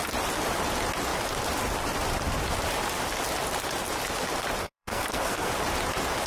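Steady rain falling, a dense hiss scattered with many sharp individual drop taps. The sound cuts out to silence for a split second right at the start and again about four and a half seconds in, as the looped rain recording restarts.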